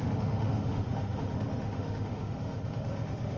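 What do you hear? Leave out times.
Twin-turbo 427 cubic-inch Dart LS Next V8 idling steadily at about 1,080 rpm, just after its first start-up.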